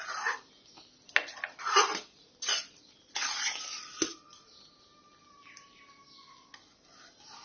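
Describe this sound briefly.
Spatula scraping around a stainless steel pan of cooking strawberry jam, skimming off the foam and stirring. It comes in short strokes with pauses between them, with a few sharp knocks of the spatula.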